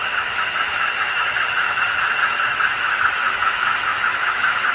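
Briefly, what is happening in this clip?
HO scale model coal train rolling past on its track.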